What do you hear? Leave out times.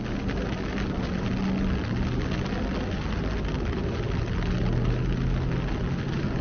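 Steady rain falling in a city street.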